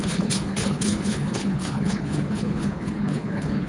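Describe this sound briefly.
Tint brush stroking hair colour onto strands laid over aluminium foil.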